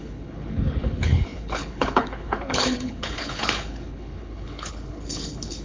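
Kitchen clatter: a few dull bumps, then a string of clinks and clicks as a metal spoon, a glass measuring cup and other kitchenware are handled and moved on the counter.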